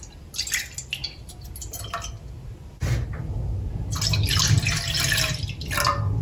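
Milk pouring from a plastic cup into a wide nonstick pan, splashing and dripping in irregular bursts over a low steady hum. It gets louder a little after halfway.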